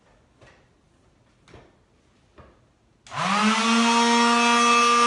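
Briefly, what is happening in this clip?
A few light knocks.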